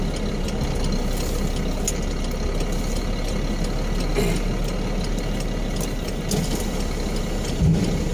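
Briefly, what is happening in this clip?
Heavy truck's diesel engine running steadily at low speed.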